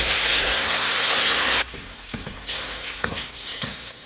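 Food frying in hot oil in a pan: a steady sizzle that drops suddenly to a quieter sizzle about two seconds in, with a few light clicks of stirring after that.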